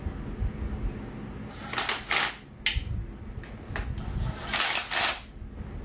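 Cordless drill-driver running a radiator mounting bolt into a dirt-bike frame in two short bursts, about one and a half seconds in and again about four and a half seconds in.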